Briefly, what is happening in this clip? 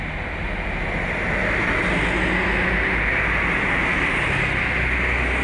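Heavy diesel trucks running by on the road.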